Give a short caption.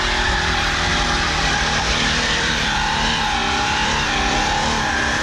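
BMW E46 3 Series coupé doing a burnout: the rear tyres spin and squeal on the tarmac while the engine is held at high revs.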